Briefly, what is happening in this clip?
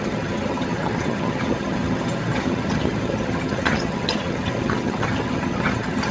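Pug lapping water from a stainless steel bowl.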